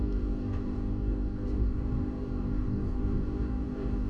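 Steady electrical mains hum with many harmonics, plus a low rumble, in the recording's background, with a few faint clicks.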